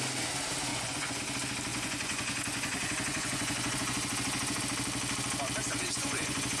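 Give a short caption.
Suzuki LTZ400 quad bike's single-cylinder four-stroke engine running at low revs as it rides slowly, its level rising and falling a little.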